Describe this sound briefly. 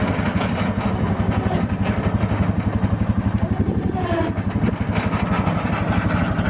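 Four-wheeler (ATV) engine running steadily in low range while pushing a snow plow blade.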